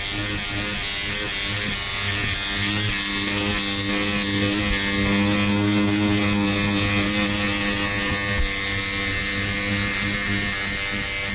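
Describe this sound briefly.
Electric hair clippers buzzing steadily as they trim hair.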